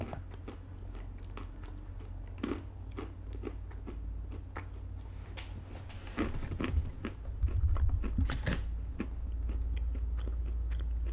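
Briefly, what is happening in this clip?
A person chewing close to the microphone: irregular crunches and small clicks over a low steady hum.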